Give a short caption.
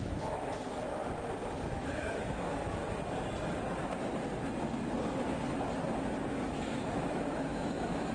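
Athens metro electric trains running through a station, one pulling out as another rolls in on the next track: a steady, loud rumble of wheels on rail with a low motor hum and thin high wheel squeal.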